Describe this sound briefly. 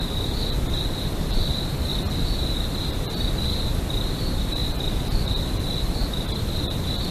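Crickets chirping in a continuous, rapid pulsing trill, over steady low background noise.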